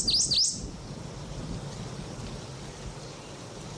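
Three quick, loud bird chirps in the first second, each a sharp dip and rise in pitch, followed by a faint steady hiss.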